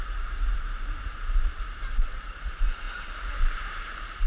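Wind buffeting an action camera's microphone in uneven low gusts, over a steady background hiss, with one short click about two seconds in.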